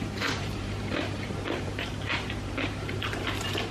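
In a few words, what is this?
chewing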